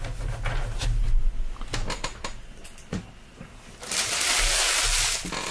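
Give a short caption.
Hockey trading cards being handled, with light clicks and rustling as they are flicked and shuffled by hand.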